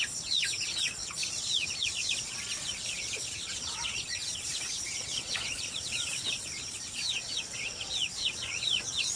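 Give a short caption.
A flock of young chickens peeping: many short, falling cheeps overlapping without a break. A steady high drone lies underneath.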